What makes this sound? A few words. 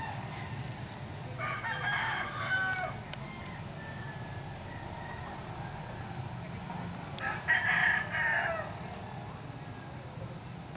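rooster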